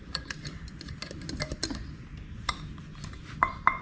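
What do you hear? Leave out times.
Stainless-steel mixer-grinder jar with a white plastic base being handled and turned over: scattered clicks, taps and light clinks.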